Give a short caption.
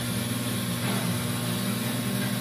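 Vibratory bowl feeder running, giving a steady hum as Teflon washers are shaken along its stainless steel spiral track.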